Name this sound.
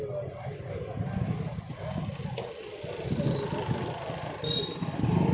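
traffic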